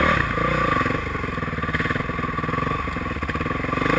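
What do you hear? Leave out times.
Honda dirt bike engine running under way, its pitch rising and falling again and again as the rider works the throttle.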